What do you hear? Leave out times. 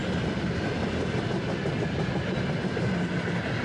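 Freight train's gondola wagons and tank cars rolling past: a steady, loud rumble of steel wheels on the rails that does not let up.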